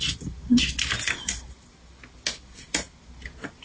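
Hands handling cardstock craft pieces: a short papery rustle about a second in, then a few sharp separate clicks and taps, the loudest near the end.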